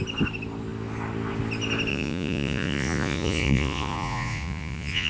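An engine running steadily at idle, with birds chirping in short trills a few times over it.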